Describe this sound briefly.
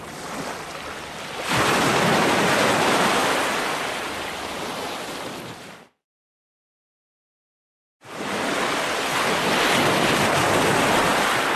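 Heavy ocean surf breaking against a rocky shoreline.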